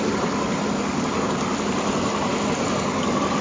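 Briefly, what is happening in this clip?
A boat engine running at a steady idle, with a constant rush of wind and water.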